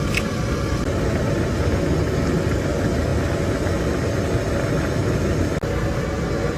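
Portable canister gas stove burner hissing steadily under a pan of ramen at a rolling boil, with two short scissor snips near the start as green onion is cut into the pot.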